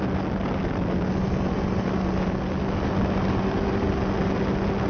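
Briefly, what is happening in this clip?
Onboard sound of an F1600 formula car's four-cylinder engine running hard at high revs.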